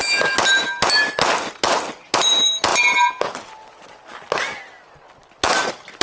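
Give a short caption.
Rapid gunshots, each answered by the ringing clang of a steel plate target being hit. They come in three quick strings with short pauses between them.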